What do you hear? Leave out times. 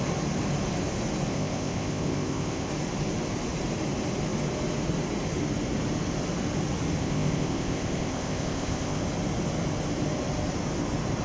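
A line of textile raising (napping) machines running, their wire-clothed drums brushing cotton/polyester fleece. The result is a loud, steady mechanical drone with a low hum.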